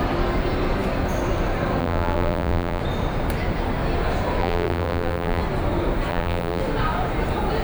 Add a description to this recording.
Sitting inside mall, Binaural recording, Zoom H6+ Soundman OKM II